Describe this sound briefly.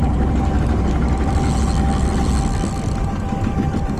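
A small fishing boat's outboard motor running steadily, with a low rumble of wind and water under it.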